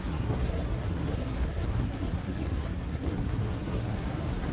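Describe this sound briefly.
Steady wind rush on the microphone of a motorcycle cruising at highway speed, with the bike's running and road noise underneath; a constant deep rumble with no change in pace.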